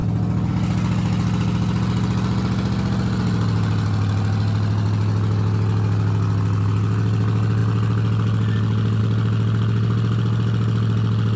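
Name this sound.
truck engine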